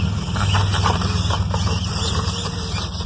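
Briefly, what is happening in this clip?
Micro-scale RC crawlers driving over dirt and charred bark: small motors whirring, tyres scrabbling, and scattered light clicks and scrapes.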